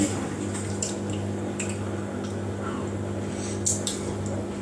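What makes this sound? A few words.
washing machine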